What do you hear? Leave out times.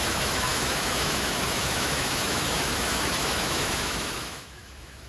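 Heavy rain with water cascading off a roof edge and splashing onto a parked car.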